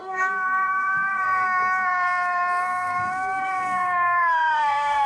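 A man wailing in a long, high-pitched cry. The note is held steady, then slides down in pitch near the end.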